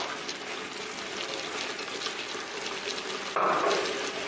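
Food sizzling and simmering in a clay tagine on a gas burner, a steady faint hiss with fine crackle. A single sharp knock sounds about three and a half seconds in.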